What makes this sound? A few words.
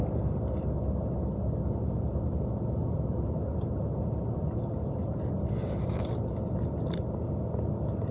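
traffic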